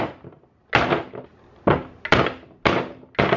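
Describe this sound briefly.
A tail light housing with a screwdriver wedged behind its red lens, smacked against a workbench to knock the stuck lens out: about eight sharp knocks at uneven intervals, each with a short ring.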